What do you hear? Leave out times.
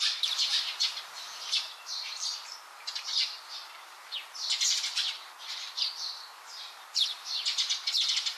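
Small birds chirping: many quick, high chirps in busy clusters, with a few short lulls between them.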